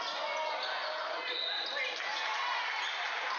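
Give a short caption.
Indoor basketball game: a basketball bouncing on a wooden court among indistinct shouting from players and spectators, echoing in a large hall.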